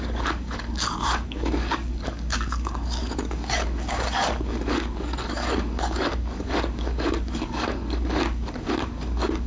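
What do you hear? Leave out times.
Person biting and chewing refrozen blended ice: a dense run of crisp crunches, one after another.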